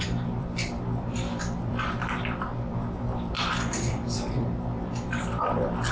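Utility knife cutting at a plastic soda bottle with chocolate set inside it: faint, irregular scrapes and clicks of the blade.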